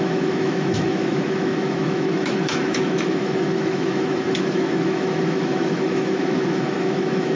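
An egg tapped and cracked on the rim of a glass bowl: a quick cluster of sharp clicks about two seconds in, the loudest being the crack, with a few single taps elsewhere. Under it runs a steady mechanical hum.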